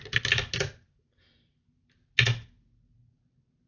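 Computer keyboard keystrokes: a quick run of key presses in the first second, then another brief burst of key presses about two and a half seconds in.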